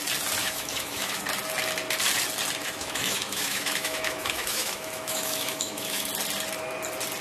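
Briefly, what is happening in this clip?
Shark upright vacuum cleaner running steadily as it is pushed over carpet, a constant motor whine under the airflow. Frequent small clicks and rattles throughout as crumbs and grit are sucked up through the nozzle.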